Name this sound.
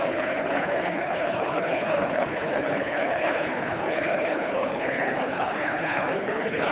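crowd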